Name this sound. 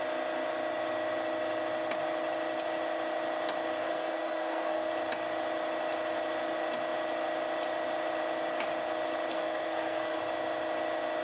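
turret lathe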